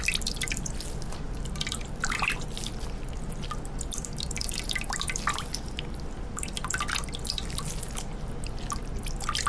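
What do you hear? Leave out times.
Water dripping and splashing.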